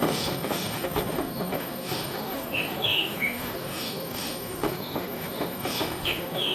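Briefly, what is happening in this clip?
A coarse fibre scrubber scrubbing the enamel and rusty plate of an old electric hot plate in short strokes.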